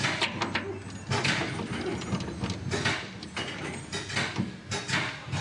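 Cordless ratchet running in short bursts on a rear shock's upper 21 mm mounting bolt, with irregular clicks and clanks of metal on metal.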